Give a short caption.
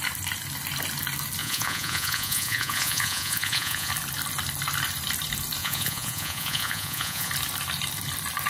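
Coral mushroom, lightly dusted in rice flour, deep-frying in hot oil in a small pot: a steady, dense crackling sizzle.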